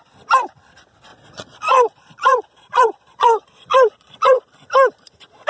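Small hunting dog barking steadily from inside a burrow, about two barks a second, at an armadillo it has cornered underground.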